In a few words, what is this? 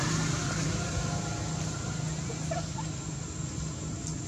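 hum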